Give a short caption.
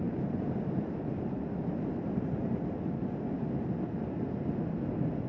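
Kawasaki Vulcan S 650 motorcycle cruising at a steady highway speed: its parallel-twin engine running evenly, blended with steady wind and road rush.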